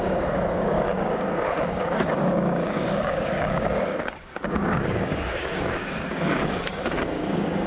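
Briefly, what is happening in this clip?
Skateboard wheels rolling on concrete, broken by sharp clacks and knocks of the board on tricks, landings and a fall.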